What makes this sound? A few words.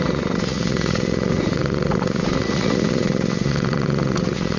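cat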